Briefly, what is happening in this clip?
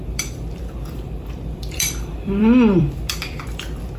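Metal spoon clinking against a ceramic bowl in several sharp taps while eating fruit cocktail.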